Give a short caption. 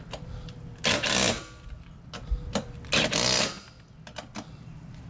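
Hand ratchet wrench run on the lug nuts of a quad's front wheel, tightening them after the new tire is mounted.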